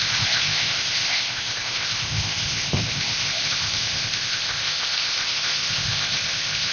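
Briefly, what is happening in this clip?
Raw chicken pieces starting to fry in shallow oil in a pan: a steady sizzle, with a low hum coming and going underneath.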